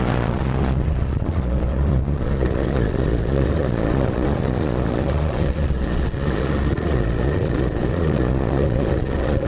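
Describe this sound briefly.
Go-kart engine running hard, its pitch rising and falling again and again as the kart speeds up and slows.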